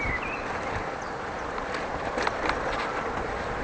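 Steady rolling noise of a bicycle ride picked up by the camera's microphone: wind rush and tyres on the path, with a few faint clicks and rattles.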